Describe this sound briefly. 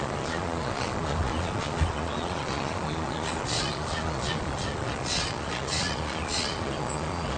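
Jays calling: many short calls repeated in quick runs, over a steady background rush.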